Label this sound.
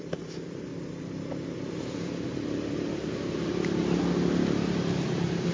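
vehicle engine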